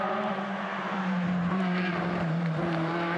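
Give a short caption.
Alpine A110 race car's engine at high revs through a hairpin.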